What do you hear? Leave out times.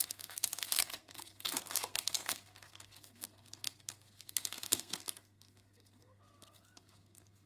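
Foil Pokémon trading card booster pack being torn open by hand.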